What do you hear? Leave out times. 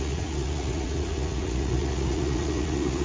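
Narrow-gauge diesel locomotive's engine running steadily as the train slowly approaches, growing louder as it comes near.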